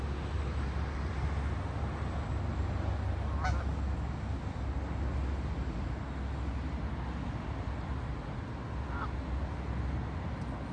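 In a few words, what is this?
traffic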